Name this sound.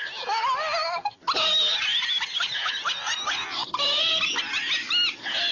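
dog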